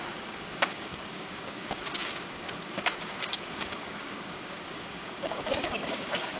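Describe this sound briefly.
Kitchen handling noises over a steady background rumble: a few sharp knocks and clatters as things are set down on a wooden counter, among them a head of lettuce and a plastic salad spinner.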